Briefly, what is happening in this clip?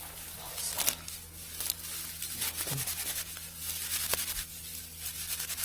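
Dry grass tinder rustling and crinkling as it is twisted into a bundle by hand and pushed into a fire lay of birch sticks, with a few sharp clicks.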